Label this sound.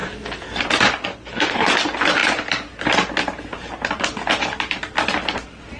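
snack wrapper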